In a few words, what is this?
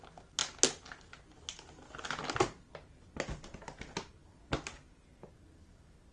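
handling noise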